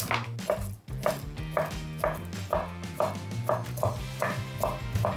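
Chef's knife chopping through stacked bacon slices onto a wooden cutting board: about a dozen sharp, evenly spaced knocks, roughly two a second.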